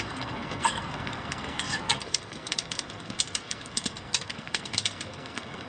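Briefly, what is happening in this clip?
Fire crackling in a small wood stove: scattered sharp pops and clicks over a steady hiss.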